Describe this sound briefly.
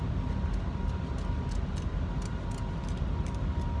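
Scissors snipping paper in short, faint cuts over a steady low rumble from a home furnace.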